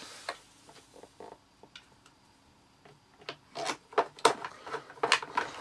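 Clicks and knocks of a long screwdriver working a motor screw into the plastic body of a Hoover Junior vacuum cleaner. They are sparse and faint at first, then come as a quick run of sharper clicks from about three and a half seconds in.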